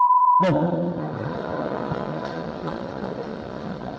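A broadcast censor bleep, one steady high beep about half a second long, masking a swear word in the speech. It is followed by a steady low hum of background room noise.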